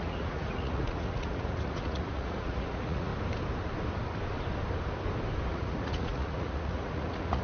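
Steady rushing outdoor noise, with a few faint light ticks as hands work fish out of a nylon cast net.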